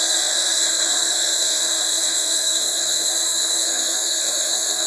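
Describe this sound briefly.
High-speed milling spindle whining steadily as a small cutter machines into the side of a metal tube held in a chuck, with a high cutting squeal.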